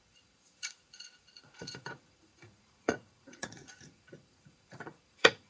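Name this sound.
camshaft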